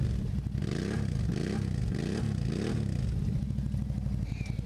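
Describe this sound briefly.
ATV engines running at idle.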